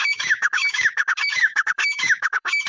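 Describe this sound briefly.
Grey francolin calling.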